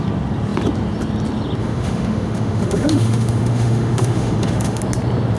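Outdoor ambience of people walking over dirt and grass, with scattered soft clicks and steps and a faint steady low hum that sets in about halfway.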